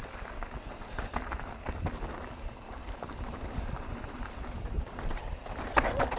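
Mountain bike riding fast over a rocky dirt trail: tyres crunching and the bike knocking and rattling over rocks, over a steady low rumble of wind on the microphone. The clatter gets louder about five and a half seconds in.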